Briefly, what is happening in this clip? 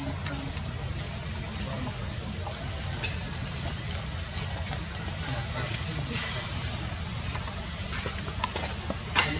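Steady, unbroken high-pitched chorus of insects, with a low rumble underneath and a few faint sharp clicks.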